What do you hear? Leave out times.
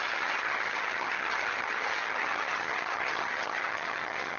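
Audience applauding.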